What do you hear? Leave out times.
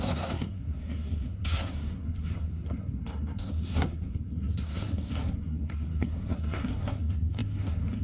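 Metal shovel blade scraping and scooping into a heap of dry, powdery earth, in repeated irregular strokes over a steady low hum.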